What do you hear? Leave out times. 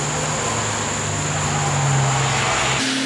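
A cloth rubbing by hand over car paint, buffing dried rubbing compound off an old VW Beetle's oxidized original paint.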